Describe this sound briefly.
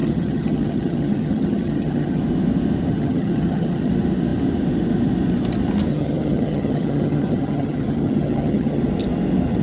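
Steady low hum, like a fan running, with a few faint small clicks now and then.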